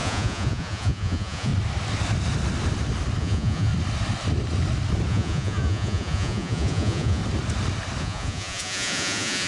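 Sea surf with wind buffeting the microphone in a heavy low rumble. About a second before the end the rumble drops away, leaving the hiss of small waves washing over a pebble beach.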